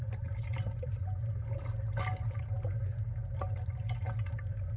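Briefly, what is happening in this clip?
Water sloshing and slapping against a bathyscope held in the sea, with many irregular small knocks and splashes over a steady low rumble.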